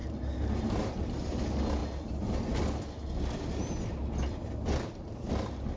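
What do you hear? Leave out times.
Cab interior of an Irizar i6 coach on the move: a steady low engine and road rumble, with scattered knocks and rattles from the cab.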